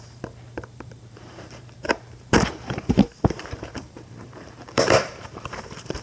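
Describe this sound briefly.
A parcel's packaging being torn open and handled.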